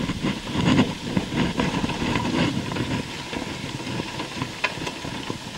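Quad bike engine running on a test run, heard under a steady hiss with an uneven low rumble.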